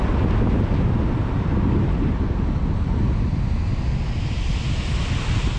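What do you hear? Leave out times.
Road noise from a car driving in the rain: a steady low rumble with the hiss of tyres on the wet road.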